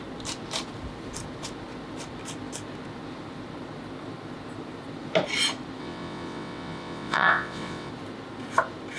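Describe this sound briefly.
Kitchen knife chopping garlic and ginger on a wooden cutting board.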